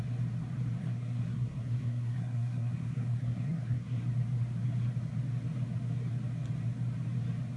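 A steady low hum, like a motor or engine running at a constant idle.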